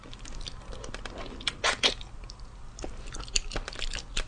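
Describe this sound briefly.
Close-miked eating of small spiced sea snails: snail shells clicking against one another and the plate as they are picked up, the meat picked out with a toothpick, and chewing. Short, sharp clicks come irregularly.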